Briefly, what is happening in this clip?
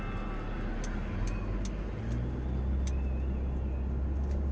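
Car driving on a wet road, heard from inside the cabin.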